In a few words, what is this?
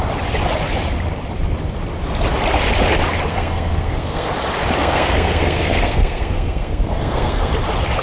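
waves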